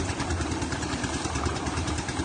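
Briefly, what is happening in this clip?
Engine-driven drum concrete mixer running steadily while its drum turns a load of wet concrete.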